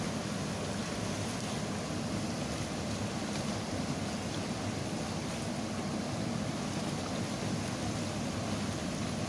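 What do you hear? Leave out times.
Fast-flowing river water rushing steadily over rocks.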